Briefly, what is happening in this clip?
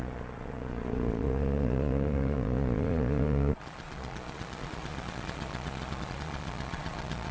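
Motor scooter.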